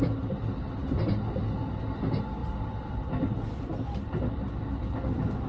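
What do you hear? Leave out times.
Running noise inside the passenger cabin of a JR West 289 series electric limited express train: a steady rumble of wheels on rails, weighted to the low end.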